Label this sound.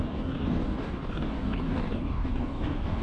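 wind noise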